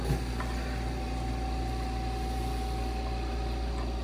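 Steady machine hum, with a light knock about a third of a second in as a Drive oxygen regulator is slid down onto an E-tank cylinder's post valve, and a faint click near the end.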